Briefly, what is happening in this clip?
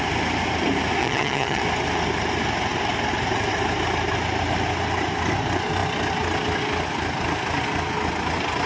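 Diesel engines of a backhoe loader and farm tractors running steadily.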